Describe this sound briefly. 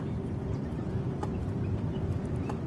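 Small songbirds giving short, scattered chip and tick calls over a steady low rumble with a faint hum underneath.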